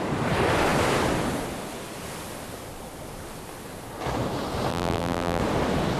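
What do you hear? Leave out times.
Ocean surf, waves breaking and washing ashore, with wind noise.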